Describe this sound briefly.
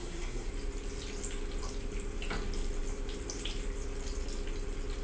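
Oil sizzling steadily in a small frying pan, with a few sharp clinks of metal utensils against the pan and plate.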